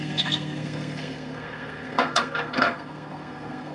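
A steel travel lock pin is worked out of the backhoe's outrigger bracket and slid into its storage holder: a few short metal scrapes and clinks about two to three seconds in. Under it the TYM T264 compact tractor's diesel engine idles steadily.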